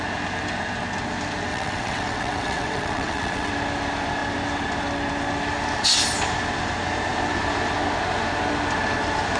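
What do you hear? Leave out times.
Concrete mixer trucks' diesel engines running at low speed, slowly growing louder as the trucks approach.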